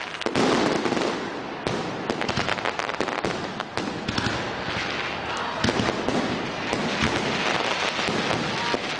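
Fireworks display: aerial shells bursting amid a dense run of rapid crackling pops.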